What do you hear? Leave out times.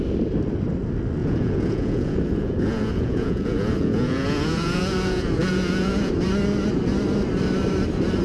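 2009 KTM 125 EXC Six Days two-stroke single-cylinder engine with an aftermarket KTM Racing exhaust, running under way on a dirt track.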